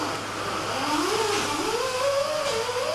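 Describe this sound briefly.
A motor whining, its pitch wavering up and down, over a steady low hum.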